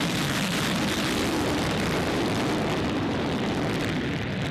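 Panavia Tornado GR4's twin RB199 turbofan engines in full afterburner on the takeoff roll, a steady dense jet noise. Its highest hiss fades near the end as the jet moves away.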